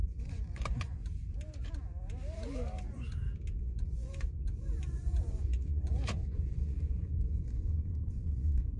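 Car interior while driving: a steady low rumble of engine and tyres on the road, growing a little louder from about halfway through as the car gathers speed. A few sharp clicks are heard along the way.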